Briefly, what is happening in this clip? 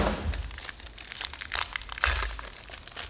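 Foil trading-card pack wrapper crinkling and tearing as it is opened by hand.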